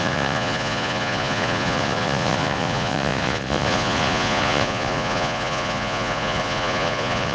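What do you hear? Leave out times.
Vintage combine harvester running steadily while cutting and threshing standing grain, its engine and threshing machinery working under load.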